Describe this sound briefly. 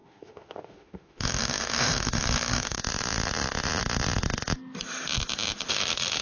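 Small clinks and handling of tools and parts.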